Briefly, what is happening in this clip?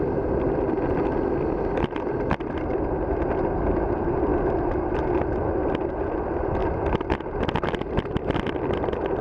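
Wind rushing over the microphone of a camera on a bicycle descending a paved road at speed, with a steady road hum and frequent short knocks and rattles from bumps in the road.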